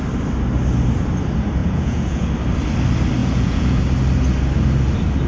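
Excavator's diesel engine running steadily, heard from inside the operator's cab as a continuous low hum while the control levers are worked.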